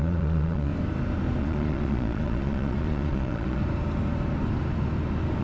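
Case IH MXM 155 tractor's diesel engine running steadily under load while ploughing, heard from inside the cab. A steady drone, with a higher hum that fades about a second in.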